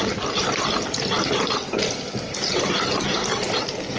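Chopped garlic and ginger with whole spices sizzling in hot mustard oil as a wooden spatula stirs them around the pan: a steady crackling hiss with scattered small pops.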